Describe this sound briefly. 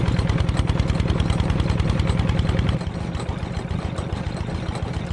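A small engine running steadily with a fast, even chug.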